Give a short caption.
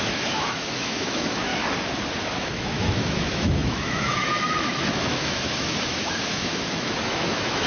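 Tsunami floodwater rushing and surging in a loud, steady roar, with faint voices shouting over it.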